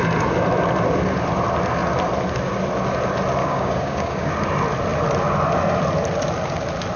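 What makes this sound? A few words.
ambient noise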